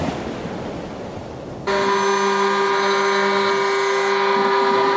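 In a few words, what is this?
CNC milling machine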